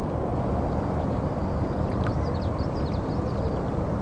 Rio Grande en el bosque accessed via Bachechi Open Space. Despite effort to escape traffic sound from Alameda and Coors Boulevard i.e. hiking further; location noisy. In addition to zero water flow on the east fork of the island at this time of the year, set-up difficult. Recorded on Tascam DR-100 mk II, levels adjusted on Audacity.
8 August, ~08:00